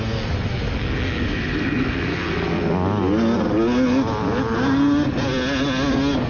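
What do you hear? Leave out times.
1991 Yamaha WR250 two-stroke engine under race load, revving up and falling back over and over as the rider works the throttle and gears.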